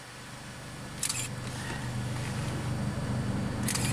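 Camera shutter clicking twice, about a second in and again near the end, over a steady low hum that slowly grows louder.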